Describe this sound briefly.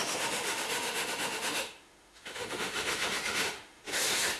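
Hand sanding of a metal engine casting with a sanding block, blending filed-down epoxy filler into the surface.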